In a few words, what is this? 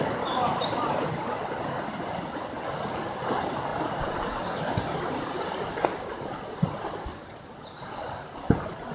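river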